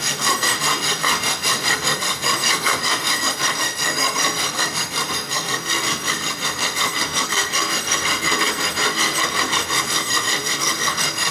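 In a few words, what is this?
file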